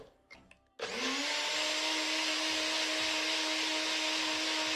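A few sharp clicks, then about a second in a personal bullet-style blender's motor starts up. Its pitch rises quickly and settles into a loud, steady whir as it blends a banana and milk mixture until smooth.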